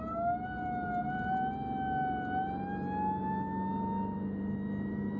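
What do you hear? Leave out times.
Emergency vehicle siren wailing with a slow, uneven pitch.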